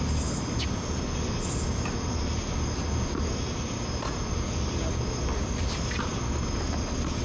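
Crickets chirping steadily in a night insect chorus over a low steady hum, with several sharp knocks of a tennis rally, the loudest about three and a half seconds in and just before the end.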